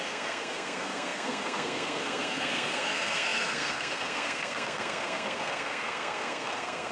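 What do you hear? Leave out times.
OO gauge model trains running on a layout.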